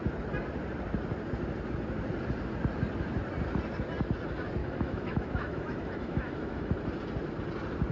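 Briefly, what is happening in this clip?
Busy city street ambience: steady traffic noise and passers-by talking.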